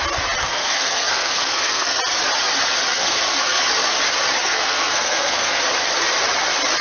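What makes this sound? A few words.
background hiss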